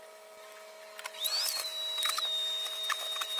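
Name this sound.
electric cutter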